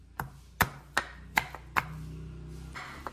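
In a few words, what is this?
chopping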